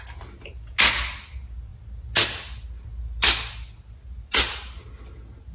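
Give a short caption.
Open hand slapping aftershave onto a freshly shaved face and neck.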